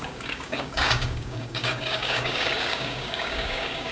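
Young wheat beer running from a fermenter tap through a hose into a plastic bottle at the start of bottling: a few small clicks and knocks of the hose and bottle being handled, then from about two seconds in a steady trickle of liquid filling the bottle.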